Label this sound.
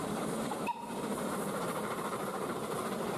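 steam train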